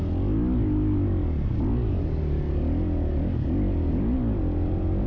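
Husqvarna dirt bike engine revving up and down as the throttle is opened and eased while riding through sand, in repeated swells of pitch.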